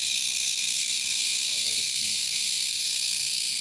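Red diamond rattlesnake rattling its tail: a steady, high, hissing buzz that does not let up.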